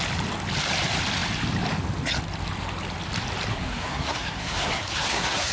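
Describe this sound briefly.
Wind rumbling on the microphone with water splashing and lapping in the shallows around a swimming dachshund, coming in irregular gusts.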